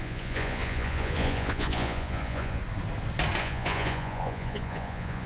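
Busy street ambience: a steady low rumble of traffic with a few scattered clicks and clatters, including a short louder rush about halfway through.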